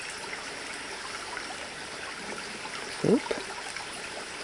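Shallow muddy stream trickling steadily through a channel choked with branches and roots. About three seconds in, a short rising vocal call sounds once over the water.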